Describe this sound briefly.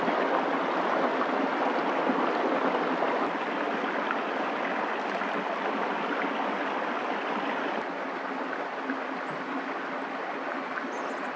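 Steady rush of a running stream.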